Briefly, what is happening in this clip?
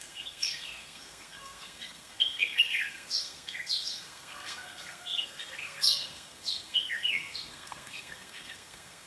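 Red-whiskered bulbuls calling and singing in short, chirpy phrases with sharp high notes, coming in bursts with brief gaps.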